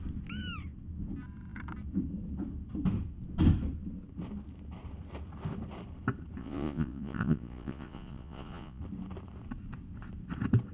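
Young kittens mewing twice near the start, short high cries that rise and fall. After that come scattered knocks, scratches and rustles from kittens scrambling close to the microphone, with a louder bump about three and a half seconds in and another near the end.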